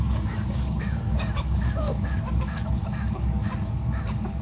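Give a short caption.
Chickens clucking, many short calls in quick succession, over a steady low rumble.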